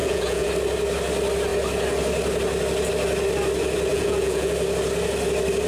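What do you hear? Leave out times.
Passenger ferry's engine running steadily under way, a constant drone with a strong mid-pitched hum and a low rumble beneath, heard on the open stern deck.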